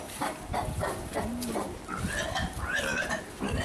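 Trapped wild boar grunting, a quick series of short grunts about three a second, followed by higher, wavering calls.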